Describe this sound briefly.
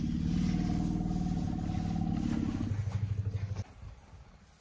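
African elephant rumbling at close range.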